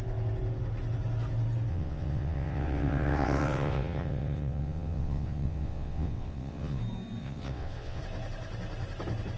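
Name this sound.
car engine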